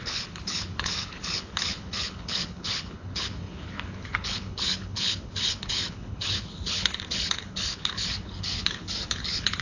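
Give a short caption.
Aerosol can of Rust Reformer primer spraying.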